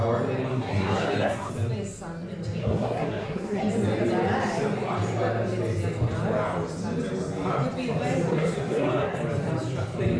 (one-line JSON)
{"title": "neoscenes: barbecue at Don and Anas place", "date": "2010-12-04 21:15:00", "latitude": "-39.92", "longitude": "175.06", "altitude": "41", "timezone": "Pacific/Auckland"}